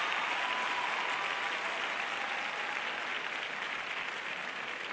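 Large arena crowd applauding, gradually dying down.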